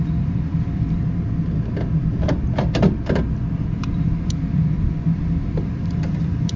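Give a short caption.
Steady low machine hum.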